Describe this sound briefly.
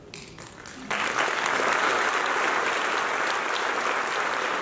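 Audience applauding.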